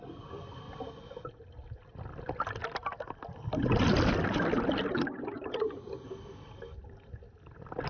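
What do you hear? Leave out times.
A scuba diver breathing through a regulator underwater: a thin hiss on each slow inhale.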